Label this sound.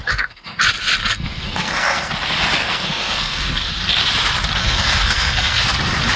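skis on snow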